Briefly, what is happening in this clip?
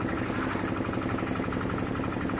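Portable concrete mixer's engine running steadily, an even hum with a constant pitch.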